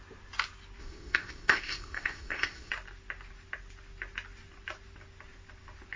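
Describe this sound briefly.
Scattered light clicks and ticks of a screwdriver working screws out of the plastic cyclone handle of a Dyson DC24 upright vacuum, with plastic parts being handled.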